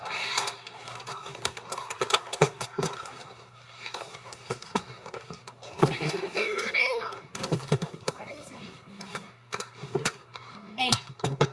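Scattered knocks and clatter of a blender jar and its lid being handled after the blender is switched off, with a child's voice breaking in briefly about halfway through and again near the end.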